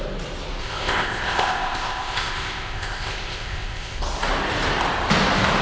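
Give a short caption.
Table tennis rally: the ping pong ball clicking off the rubber paddles and bouncing on the table in quick, irregular succession.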